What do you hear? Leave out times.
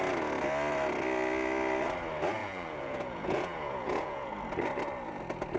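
1978 Yamaha YZ80's single-cylinder two-stroke engine, heard from the rider's seat while riding, revving up and easing off again and again.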